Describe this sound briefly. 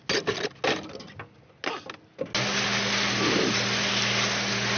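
A few scattered knocks and clicks.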